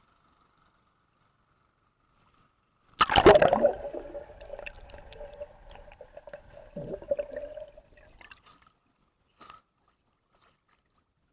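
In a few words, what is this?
water splashing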